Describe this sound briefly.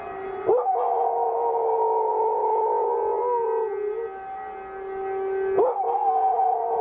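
Dog howling along with a wailing warning siren.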